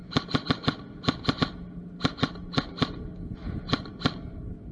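Airsoft guns firing in quick strings of sharp shots, three or four at a time and several a second, over a steady low hum.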